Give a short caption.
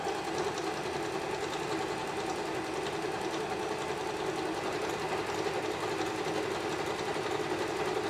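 Electric home sewing machine stitching close to the edge of fabric.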